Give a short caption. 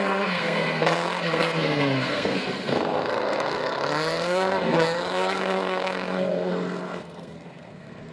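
Rally-car engines revving hard on a loose track, the pitch climbing and falling back again and again through gear changes and throttle lifts. A Subaru Impreza's flat-four is heard first; after a quieter lull, an open racing buggy's engine revs the same way.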